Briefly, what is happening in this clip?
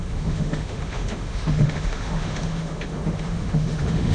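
Water swishing and lapping along the hull of a Yamaha 24 sailboat ghosting along in light wind, with low rumbling wind on the microphone. A few short knocks come from the boat now and then.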